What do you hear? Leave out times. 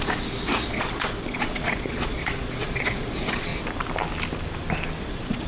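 A person chewing battered, deep-fried seafood with the mouth closed, with small crunches and wet clicks scattered irregularly throughout.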